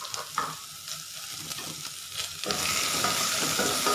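Onion, yellow cucumber and tempering spices sizzling in hot oil in a stainless steel pot, stirred with a spatula. The sizzle gets clearly louder about two and a half seconds in.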